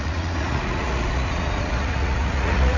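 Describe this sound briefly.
Radio-controlled toy track loader running, with a steady low engine-like drone and the whine of its small electric motors rising and falling as it drives and works its bucket.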